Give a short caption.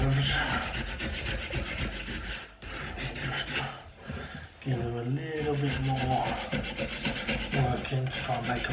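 Sandpaper rubbed by hand on wood: fast back-and-forth sanding strokes in several runs, broken by short pauses.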